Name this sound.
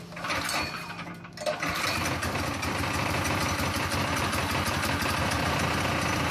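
golf cart engine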